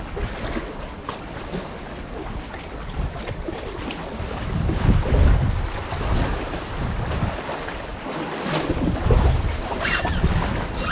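Wind buffeting the microphone over the wash of sea water against jetty rocks, with the rumble swelling in gusts about four and a half and eight and a half seconds in.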